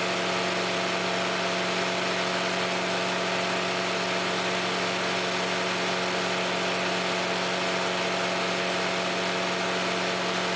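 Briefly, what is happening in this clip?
Just Aircraft Highlander's engine and propeller running steadily in flight, heard from inside the cockpit as a constant drone with a strong low hum.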